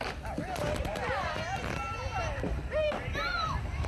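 Children's high voices calling and chattering, with a few sharp knocks cutting through: one just after the start, a couple around a second in, and the loudest about three seconds in.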